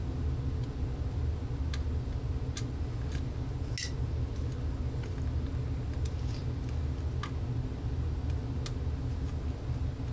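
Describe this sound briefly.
Small clicks and taps of screws being handled and driven into the plastic rear cover of a cordless phone handset with a screwdriver.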